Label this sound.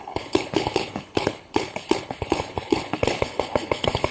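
paintball marker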